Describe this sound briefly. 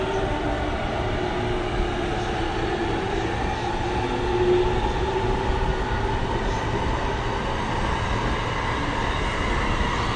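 Freight train hauled by an EH500 electric locomotive moving along the tracks: a steady rumble with faint whining tones that drift slowly in pitch.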